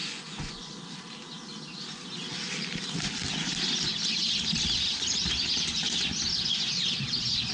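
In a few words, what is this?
birds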